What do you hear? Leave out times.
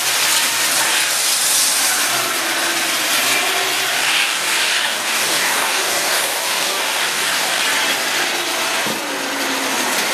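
Tri-ang model trains running on the layout: a steady whirring from the small electric locomotive motors and the wheels on the track, with a whine that wavers up and down in pitch.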